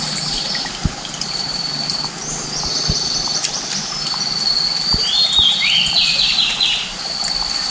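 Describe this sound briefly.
Shallow stream water splashing and sloshing as a wooden pole is jabbed into submerged branches and legs wade through the water, in two bouts.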